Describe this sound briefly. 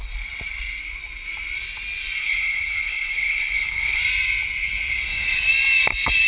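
Zipline trolley pulleys running along a steel cable: a steady high whine, climbing a little in pitch as the ride picks up speed, over a rushing noise.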